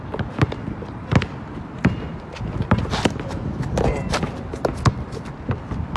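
A basketball being dribbled on an outdoor court, with players' footsteps on the pavement: a string of sharp, irregularly spaced thuds, the loudest about three seconds in.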